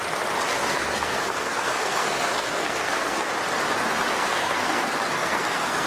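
A church congregation applauding steadily at the end of a homily: many hands clapping at once.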